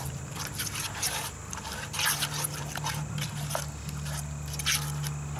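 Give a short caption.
Silicone spatula stirring and scraping a thick sauce in a cast iron Dutch oven, with repeated wet scrapes and knocks against the pot.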